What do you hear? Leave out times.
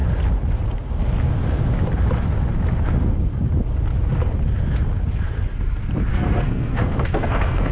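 Loud wind rush on an action camera's microphone as a mountain bike rides down a rough trail, with many short knocks and rattles from the bike over the ground.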